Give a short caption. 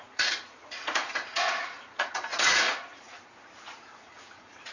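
Canning lids and screw bands clinking against glass mason jars as they are set on and screwed down. It is a scatter of small clicks and clatter.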